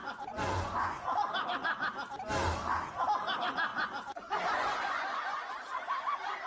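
Laughter and snickering from several voices, with a louder burst about every two seconds; about three and a half seconds in, the sound cuts to a steadier stretch of laughing.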